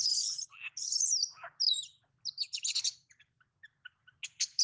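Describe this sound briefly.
Baby long-tailed macaque crying: rapid high-pitched squeals and chirps, the hunger cries of an infant wanting to nurse.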